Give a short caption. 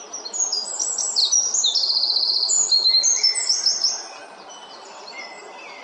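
Morning chorus of several songbirds, overlapping chirps and trills over a steady low background hum.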